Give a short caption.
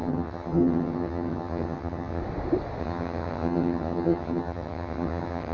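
Wind rumbling on the microphone in irregular gusts over small waves lapping on a saltwater shore.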